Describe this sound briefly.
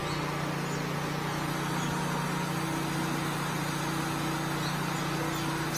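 Steady low engine hum running throughout.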